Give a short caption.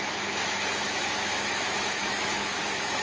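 Horizontal band sawmill running: a steady, unbroken mechanical drone with a low hum underneath.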